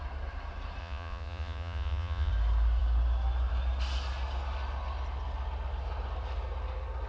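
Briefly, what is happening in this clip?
A Class 67 diesel-electric locomotive passing at speed, its EMD two-stroke V12 engine and wheels making a deep rumble.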